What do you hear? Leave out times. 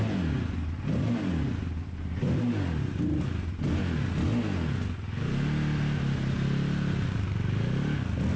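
KTM LC4 620's single-cylinder four-stroke engine running through its factory SuperTrap exhaust, on its first run after a restoration.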